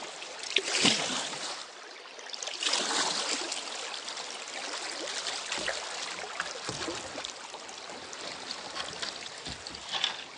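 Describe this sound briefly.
Glacial mountain river rushing over rocks in a shallow riffle.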